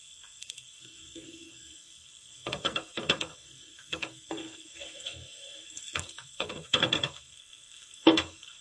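Wooden spatula scraping and knocking on a nonstick tawa as slices of semolina-topped bread toast are flipped, a series of short scrapes starting about two seconds in, over a steady sizzle of the toast frying in ghee.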